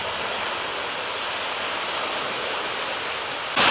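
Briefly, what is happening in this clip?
Thunderstorm ambience: a steady rushing noise that swells and eases.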